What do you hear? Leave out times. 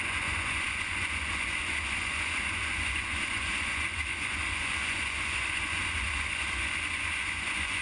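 Steady rush of wind and tyre-on-asphalt noise on a moving camera's microphone, with a constant low rumble underneath.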